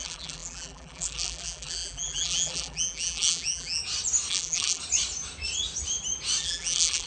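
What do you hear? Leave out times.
Many birds chirping and squawking at once in a fruiting umbrella tree: a dense, continuous chatter of short, high calls.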